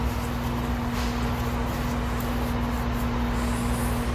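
Steady machine hum holding one constant tone over a low rumble.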